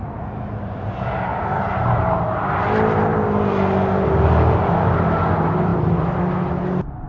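Two BMW X6 M SUVs with twin-turbo V8 engines driving past at speed on a race track. The engine sound swells from about one and a half seconds in, the pitch dips slightly in the middle, and it cuts off suddenly near the end.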